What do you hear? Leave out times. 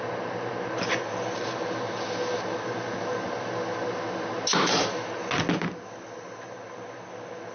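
Pneumatic nailer firing into small pine blocks: a few sharp shots.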